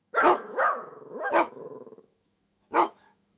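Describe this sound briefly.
Small dogs barking and yapping in bursts.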